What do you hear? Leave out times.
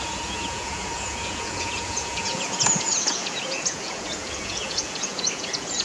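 Several songbirds singing, a chorus of short, high, quick chirps and trills repeating throughout over a steady background hiss.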